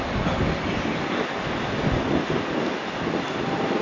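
Wind buffeting the microphone: an irregular, gusty rumble that rises and falls.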